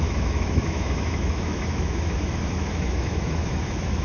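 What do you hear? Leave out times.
Steady low rumble with an even hiss from the working harbour: the engines of a departing container ship and its tug.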